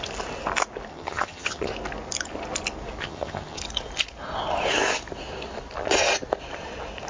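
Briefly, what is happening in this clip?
Close-miked eating of saucy eggplant braised rice.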